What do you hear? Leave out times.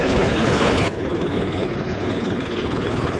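Road traffic: cars and a bus passing, engine noise with tyres on a wet road.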